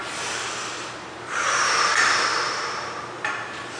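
A woman breathing audibly at rest: a soft breath, then a longer exhale about one and a half seconds in that fades away, with a small click partway through.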